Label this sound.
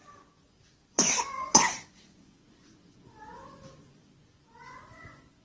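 cough, cat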